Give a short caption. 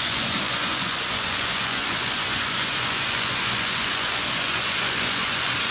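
Märklin H0 model trains with BR50 steam locomotives running on vintage tinplate M-track, giving a steady rushing noise of wheels rolling on the metal rails.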